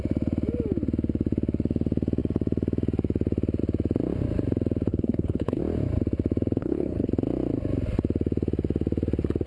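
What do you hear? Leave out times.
Big-bore Husqvarna TE511 single-cylinder four-stroke dirt bike engine running under the rider, its revs rising and falling again and again as the throttle is opened and closed.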